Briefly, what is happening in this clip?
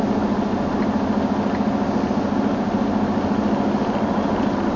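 Semi-truck diesel engine running steadily with a low, even drone.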